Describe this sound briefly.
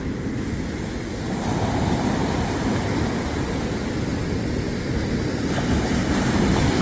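Ocean surf: small waves breaking close by and their foam washing up and back over the sand.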